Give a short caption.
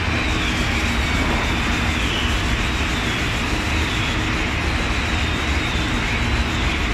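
Steady mechanical drone of workshop machinery or ventilation.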